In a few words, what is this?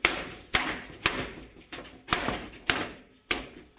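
sheet metal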